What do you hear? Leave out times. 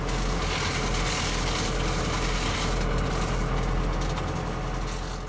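Tractor-mounted flail hedge cutter at work: the tractor engine and the spinning flail head cutting through hedge branches.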